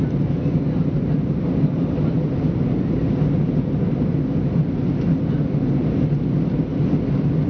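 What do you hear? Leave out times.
Steady cabin noise of an Airbus A320 in flight, heard at a window seat over the wing: a low, even rumble of engines and airflow.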